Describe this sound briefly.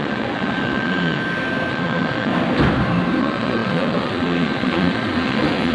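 Planon hot-air overlap welding machine running: a steady blower hiss with a constant whine as it drives along a PVC seam.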